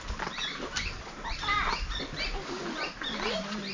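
Small birds chirping in the surrounding trees: many short, high, falling calls repeating quickly, with footsteps on sandy ground.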